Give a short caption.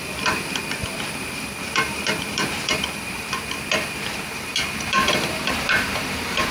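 Screwdriver driving a small screw into a metal bracket: sparse, irregular sharp metallic clicks.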